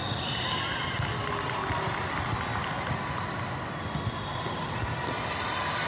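Din of a large, echoing hall full of volleyball courts: a murmur of many voices with scattered thuds of volleyballs being hit and bounced on the hard floor.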